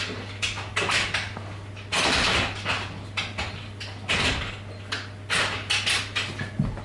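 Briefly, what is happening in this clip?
A dog scratching and pawing at a glass door from outside, rattling the door in its frame in repeated, irregular bursts. A steady low hum runs underneath.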